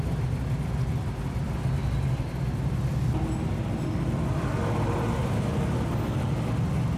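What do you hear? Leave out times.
Car engines rumbling low and steady in slow street traffic.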